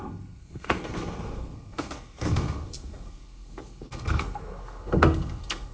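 Lid of an old wooden chest being handled and lifted open: a stretch of scraping about half a second in, then several wooden knocks, the loudest a little over four and a half seconds in.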